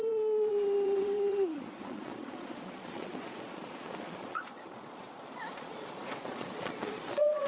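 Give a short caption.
A voice holds two long drawn-out notes.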